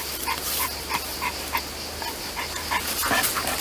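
Dog panting faintly and quickly, about four breaths a second, with a soft rustle near the end.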